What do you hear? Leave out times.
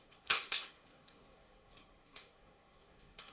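Graphite pencil working on paper: a few sharp ticks.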